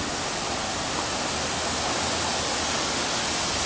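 Steady, even hiss of background noise with no distinct source, and one short click near the end.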